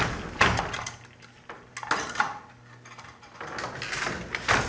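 Old European-style two-harness hand loom being worked: a series of wooden-sounding clacks and knocks at an uneven rhythm as the weaving goes on.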